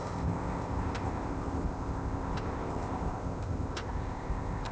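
Motorcycle riding at road speed: a steady rush of wind over the microphone with the engine running underneath.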